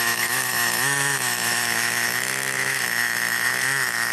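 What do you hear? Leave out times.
Small two-stroke nitro glow engine of a 1/10-scale Kyosho QRC Wild Dodge Ram RC crawler running, its revs rising briefly again and again as the truck is driven, with a steady high whine alongside.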